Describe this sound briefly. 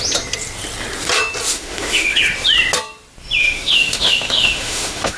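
Garden songbirds singing and calling, with series of short repeated chirping notes throughout.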